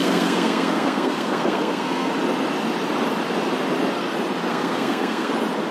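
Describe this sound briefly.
Steady rushing noise of travel along a city street in traffic, road and wind noise mixed with the engines of nearby motorcycles and a bus, with no single event standing out.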